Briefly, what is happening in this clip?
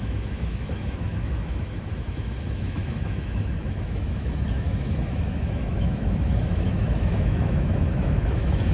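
Freight train of tank cars rolling past at close range.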